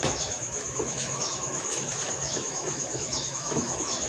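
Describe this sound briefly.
Rice-flour batter being mixed in a plastic tub, with a few sharp knocks against the tub.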